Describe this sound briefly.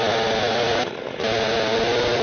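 Chainsaw in an Alaskan chainsaw mill running at full throttle as it rips a log lengthwise into lumber. The engine note wavers under load and breaks off briefly several times.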